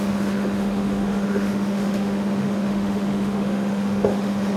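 Steady low-pitched hum over faint room noise, with a single faint tap about four seconds in.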